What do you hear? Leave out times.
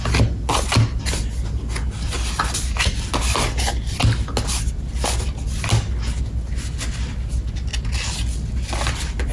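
1991-92 Fleer basketball trading cards handled by hand, flipped and slid onto piles: soft rustles and scattered light taps, a few of them sharper.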